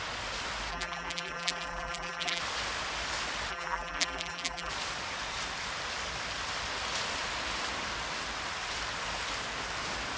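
Small, gentle waves washing up onto a sandy shore: a steady, even surf hiss with a low rumble underneath.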